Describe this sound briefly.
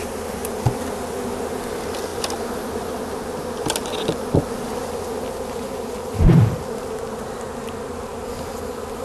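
Steady hum of a honey bee swarm flying around a hive just after being shaken into it. A few short knocks break in.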